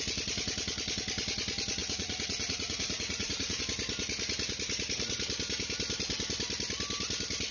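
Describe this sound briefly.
Old Petter diesel engine running steadily with a fast, even beat.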